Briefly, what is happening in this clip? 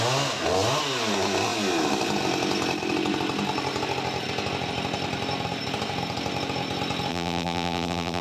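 Husqvarna 550 XP Mark II 50 cc two-stroke chainsaw running hard while cutting firewood rounds. Its pitch sags and recovers again and again as the chain loads up in the wood.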